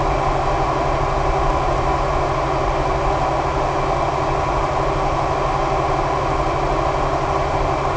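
Steady noise with a low buzz from a radio-control plane in flight, heard through its onboard FPV video link's audio: airflow and the brushless electric motor turning the propeller.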